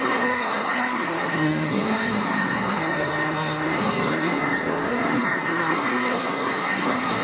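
Upright bagged vacuum cleaner running as it is pushed back and forth over carpet: a steady motor whine over a dense rushing hiss, with the lower hum shifting slightly between strokes.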